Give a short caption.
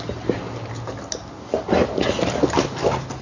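A dog moving about a carpeted room, nosing around for a toy: scattered soft clicks, knocks and rustles, with no loud event.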